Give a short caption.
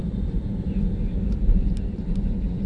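Inside the cabin of an Airbus A320-200: steady low rumble of the jet engines and rolling wheels as the airliner moves onto the runway for takeoff, with a few faint clicks and rattles.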